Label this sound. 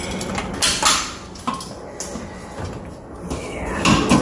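screwdriver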